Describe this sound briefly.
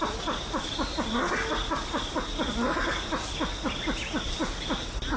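Lophura pheasants giving flock-gathering calls.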